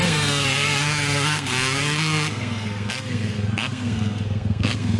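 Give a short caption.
Pit bike engines revving up and down while the bikes slide on snow.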